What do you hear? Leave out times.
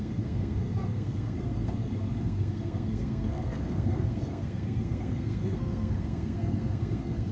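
Airliner cabin noise on the descent to landing: a steady, loud rumble of engines and rushing air, with faint voices in the background.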